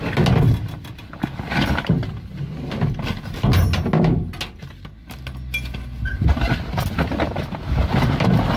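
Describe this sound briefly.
Plastic bags and rubbish rustling, crinkling and clattering in irregular handfuls as gloved hands rummage through a waste container.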